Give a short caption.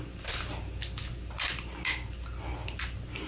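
Hands squeezing and turning raw chicken pieces in a wet buttermilk and egg marinade in a stainless steel bowl.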